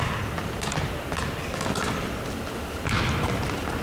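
Scattered short, sharp knocks and thuds echoing around a large gymnasium over a low background murmur, the loudest about three seconds in.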